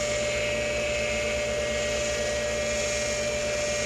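Tool and cutter grinder running with a steady whine, its wheel taking light passes over the teeth of milling cutters sharpened on their arbor.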